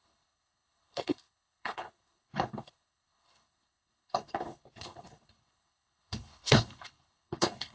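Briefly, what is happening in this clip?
Plastic fuse-box components being prised and cracked apart with a screwdriver: irregular sharp clicks, cracks and clatters of plastic and small metal parts.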